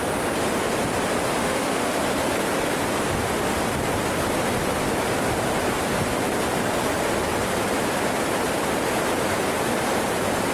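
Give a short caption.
Waterfall and the rocky white-water cascade below it rushing steadily, a constant hiss of falling and tumbling water.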